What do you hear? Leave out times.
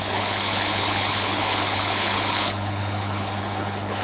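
Hot air rework station blowing onto a circuit board to reflow solder paste under newly placed capacitors: a steady airy hiss over a low hum.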